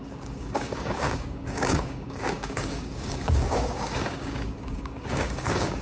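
Thin plastic wrapping crinkling and rustling in short, scattered crackles as it is pulled off a paper drink cup by hand.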